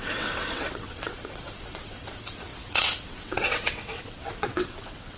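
Small light clicks and ticks as a screwdriver and a small screw are worked against model-kit frame parts: one sharper click about two and a half seconds in, then a quick run of faint ticks.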